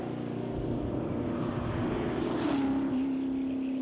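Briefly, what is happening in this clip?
Mid-engined 1965 Chevrolet Corvair Crown with a small-block Chevrolet V8 driving past.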